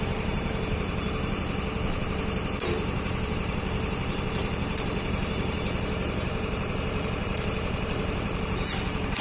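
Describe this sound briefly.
Chapati cooking on an iron tawa over a gas stove: a steady rumble with a faint hum runs throughout.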